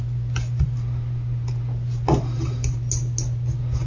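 Small scattered clicks and taps of tools and phone parts being handled during a phone repair, with one sharper click about two seconds in, over a steady low hum.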